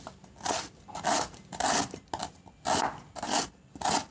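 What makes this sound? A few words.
knife chopping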